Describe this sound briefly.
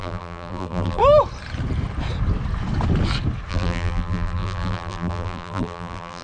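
Gusty wind buffeting the microphone on an open boat at sea: a low, uneven rumble that rises and falls, with scattered light clicks.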